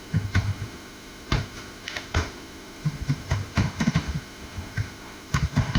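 Computer keyboard being typed on: faint, irregular keystroke clicks, sometimes in quick runs.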